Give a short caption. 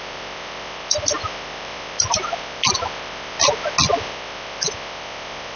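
Computer mouse clicking: about a dozen sharp, irregular clicks, several in quick pairs, over faint room tone.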